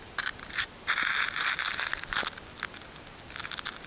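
Handling noise: fingers rubbing and scraping on the recording device and its microphone as it is picked up and moved, a run of short crackly rustles, densest in the middle.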